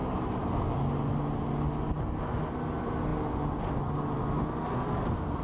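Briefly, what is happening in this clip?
Snowmobile engine running hard at speed, its pitch rising and falling, over the continuous rush and spray of the track skimming across open water, slush and ice.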